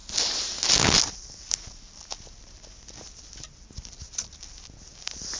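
Footsteps crunching in snow: a few irregular steps, the loudest about half a second in, then only faint scattered crackles.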